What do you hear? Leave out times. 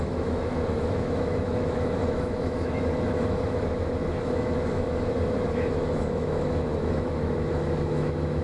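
A 2004 Gillig Low Floor 30-foot transit bus heard from inside the cabin while driving: a steady engine and drivetrain drone with road noise, holding a fairly even pitch.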